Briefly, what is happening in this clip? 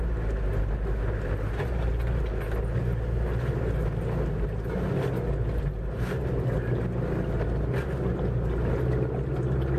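Off-road vehicle engine driving through a deep, flooded trail puddle.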